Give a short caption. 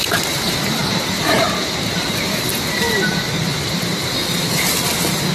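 Outdoor ambience: a steady high insect drone under a faint murmur of distant voices, with scattered soft clicks and rustles.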